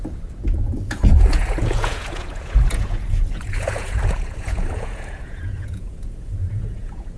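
Water lapping and splashing around a small boat at sea, over an uneven low rumble, with one sharp knock about a second in. The splashy hiss is strongest in the first half and then settles.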